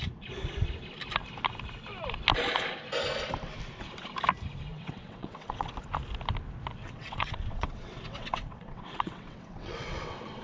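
Irregular knocks, scuffs and rustles of a person moving over rock with gear, and low rumbling handling noise from a body-worn camera.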